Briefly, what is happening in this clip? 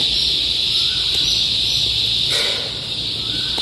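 A large flock of young chicks peeping all at once, their calls merging into a steady high-pitched chorus.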